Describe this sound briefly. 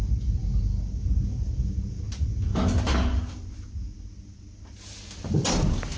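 Old ZREMB residential elevator car running in its shaft with a low rumble.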